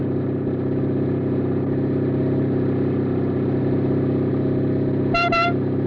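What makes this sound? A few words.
car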